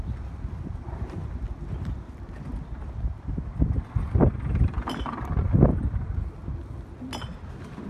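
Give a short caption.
Low rumbling handling and wind noise from a phone being carried outdoors, with a few light clinks and knocks scattered through it.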